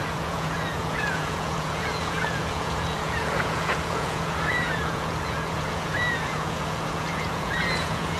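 Shallow river water flowing over rocks, with a steady low hum under it. Short, high bird calls sound about once a second.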